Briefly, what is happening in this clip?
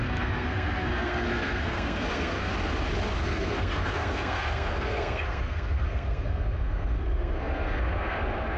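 Airbus A330-200's Rolls-Royce Trent 700 turbofans at takeoff thrust as the jet rolls past, lifts off and climbs away.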